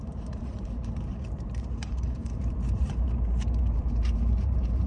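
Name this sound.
car interior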